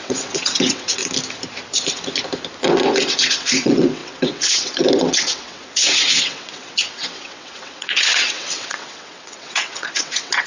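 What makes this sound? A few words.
paper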